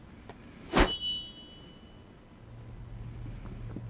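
A single sharp knock about a second in, with a brief high ringing tone after it, then a faint low hum fading in near the end.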